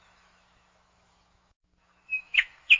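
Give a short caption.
A looped recording of bird chirps.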